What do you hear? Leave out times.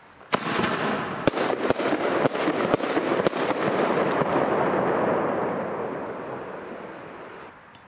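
Large firecrackers set off in a street.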